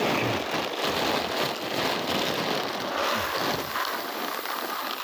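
Woven plastic sack rustling and crackling as it is gripped, pulled open and shaken by hand.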